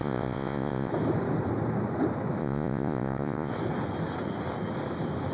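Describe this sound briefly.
Steady wind rushing over the camcorder microphone aboard a fishing boat at sea, with the boat and water noise underneath.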